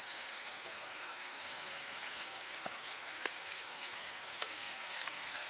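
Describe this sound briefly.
A steady high-pitched whine, like a hiss, is the loudest sound, with a fainter higher tone above it. Now and then faint wet clicks and squelches come from hands rubbing chili marinade into a raw duck.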